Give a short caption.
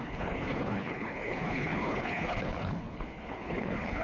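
Aerial fireworks bursting.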